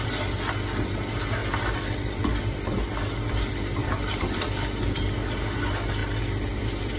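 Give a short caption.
A spatula stirring thick tomato-and-spice masala gravy cooking in a pot, with faint sizzling and a few light scrapes and taps of the spatula against the pot.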